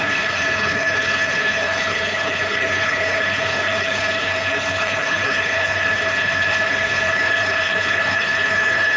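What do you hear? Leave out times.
Steady mechanical whine of a helicopter's turbine engine.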